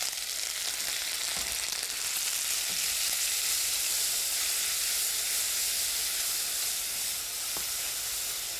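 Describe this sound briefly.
Shredded leeks sizzling in foaming butter in a stainless steel pan as they start to sweat, stirred with a spatula, with a few faint clicks.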